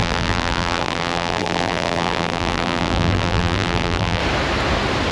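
Small surf breaking and washing up a sandy beach, a steady rush of water, with wind gusting on the microphone about three seconds in.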